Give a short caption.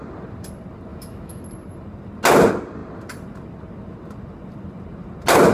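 Gunshots from a newly built lightweight AR-15 rifle at an indoor range during a function check.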